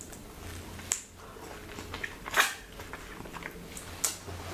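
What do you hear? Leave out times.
Close-miked eating of a ripe mango: biting into the skin and chewing the soft, juicy flesh, with many sharp, wet mouth clicks at irregular intervals.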